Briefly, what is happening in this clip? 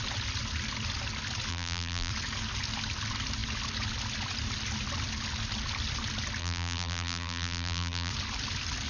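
Small cascade of water pouring steadily into sand, a continuous, unbroken rush of falling and splashing water.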